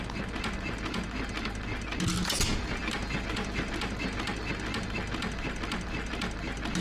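United 2.5 HP hit-and-miss engine running at slow speed: its mechanism clicks steadily several times a second while it coasts, and it fires twice, about 2.5 seconds in and again near the end, each firing a louder pop with a low thump. The long coast between firings is the governor holding the engine at its slow setting.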